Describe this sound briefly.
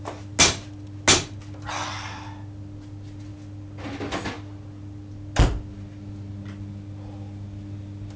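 Steady low hum with a few sharp knocks.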